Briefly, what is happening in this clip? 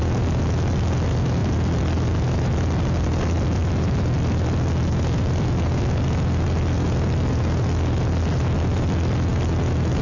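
Great Lakes biplane's propeller engine in steady cruise, a loud, unchanging low drone under heavy rushing air noise from the open-air slipstream.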